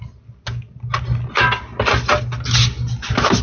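Aluminium bottom case of a MacBook Air being set and slid into place on the chassis: a run of light metal clicks, taps and short scrapes, over a steady low hum.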